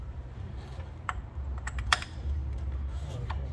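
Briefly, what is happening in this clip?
Scattered clicks, knocks and metallic clinks as the plunger assembly of a rotary liquid filler is worked apart by hand.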